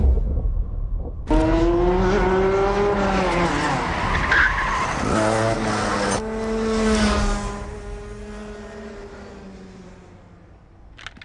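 A go-kart engine revving hard as the kart is driven fast, its pitch falling and then climbing again, with tyres skidding. It cuts in suddenly about one and a half seconds in, after a low rumble, and fades away toward the end.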